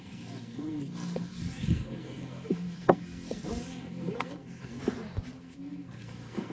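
EV charging cable being handled and wound up at the wall-mounted charger: soft rubbing with several light knocks, the sharpest about three seconds in. Faint voices and a low steady hum run underneath.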